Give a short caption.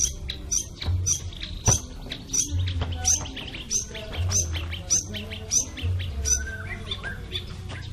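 White-rumped shama (murai batu) singing.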